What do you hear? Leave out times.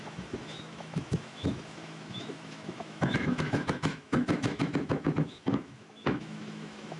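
Wooden frame parts knocking together as a top rail is fitted down onto the upright posts: a few scattered knocks.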